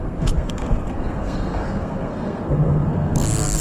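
Spinning reel being cranked to bring a hooked catfish up from deep water: a few sharp clicks in the first second or so, then a steady whir from the reel from about three seconds in. A loud hiss starts near the end.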